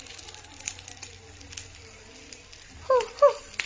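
Meat ribs sizzling faintly in a double grill pan, with a few light clicks. About three seconds in, two short, loud chirps that fall in pitch.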